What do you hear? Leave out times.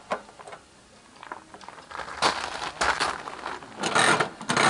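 Scattered metal clicks, clinks and rustles as a round kerosene heater and its plastic fuel can are handled with gloved hands: caps worked, parts of the heater touched and a lighter used to light it by hand, with a few louder clanks among them.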